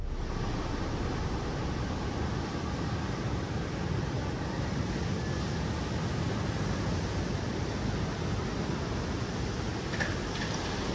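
Tsunami surge water rushing inland over land: a steady, loud, continuous roar of churning water.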